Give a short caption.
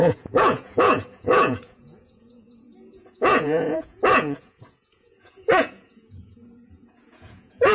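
Medium-sized black-and-white dog barking in irregular bouts: three barks.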